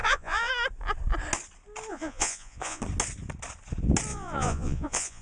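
A gun fired five times, sharp cracks about a second apart, with voices calling out between the shots.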